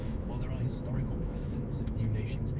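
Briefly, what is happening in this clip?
Steady low rumble of a car's engine and tyres on the road, heard from inside the cabin while driving.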